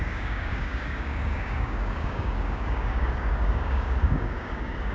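Steady road-traffic noise with wind buffeting the microphone: a low rumble under an even hiss.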